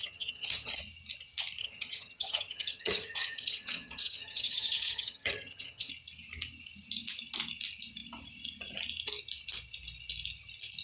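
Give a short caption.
Chicken nuggets frying in shallow oil in a pan, the oil crackling and spitting in dense irregular pops, with a few knocks of a metal utensil against the pan as they are turned.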